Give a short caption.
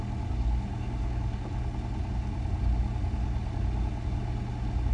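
Cessna 172's single piston engine and propeller running steadily at low taxi power, heard from inside the cabin.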